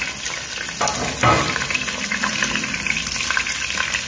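Salmon fillets frying skin-side down in hot olive oil: a steady sizzle with scattered crackles and one louder pop about one and a half seconds in.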